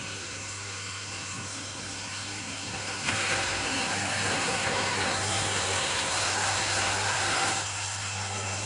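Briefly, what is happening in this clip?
KM straight-knife fabric cutting machine running with a steady motor hum as its reciprocating blade cuts through a stack of layered fabric.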